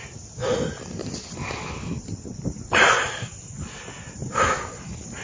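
Hard, gasping breaths of a person walking up a steep slope, about one every second and uneven, with one louder breath about halfway through.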